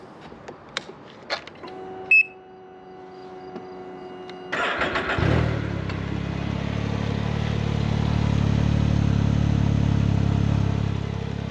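Can-Am Ryker 900's Rotax three-cylinder engine on its stock exhaust, switched on and started: a few light clicks, a short loud beep, and a steady electric whine for a couple of seconds. About five seconds in it cranks, catches and settles into a steady idle that swells slightly in the middle.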